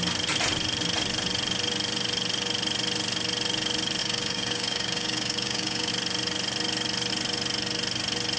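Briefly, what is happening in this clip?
Film projector running, a steady mechanical whir with a low hum and a thin high tone.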